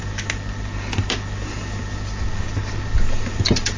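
A few light, sharp clicks and taps from test probes being handled and placed on components in the power supply, over a steady low hum.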